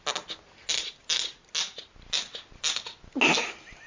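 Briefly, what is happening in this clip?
Bernese Mountain Dog puppy chewing on a toy bowling pin.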